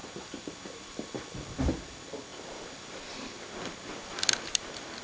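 Border collie scrabbling and pawing at a quilted throw on a leather armchair: rustling fabric with small knocks, a heavier thump about one and a half seconds in, and a quick cluster of sharp scratches near the end.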